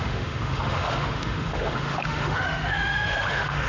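A rooster crows once, about two and a half seconds in, a held call lasting about a second, over a steady low hum.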